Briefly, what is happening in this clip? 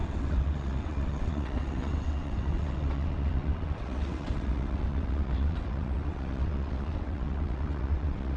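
New York City subway train pulling away from an elevated platform, with a steady low rumble.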